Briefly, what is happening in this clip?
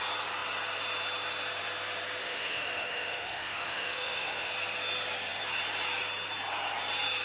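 Toni & Guy hot-air brush volumiser running steadily, blowing air with a faint steady whine under the rush. Its bristles are drawn through long hair as it runs.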